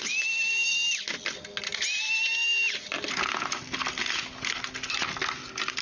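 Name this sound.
electric screwdriver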